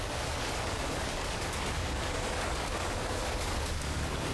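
Tornado wind blowing past at close range: a steady, unbroken rush of noise with a heavy low rumble.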